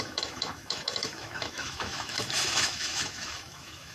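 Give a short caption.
Rabbits chewing and tugging dry grass and hay, a string of crisp crunching clicks with rustling.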